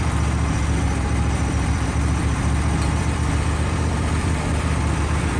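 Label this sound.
sawmill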